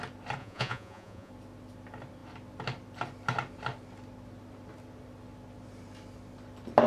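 Small clicks and taps from hands handling the plastic bottom case of an HP Pavilion Gaming 15-ak laptop during disassembly: a few short clusters of light clicks, with one louder knock near the end.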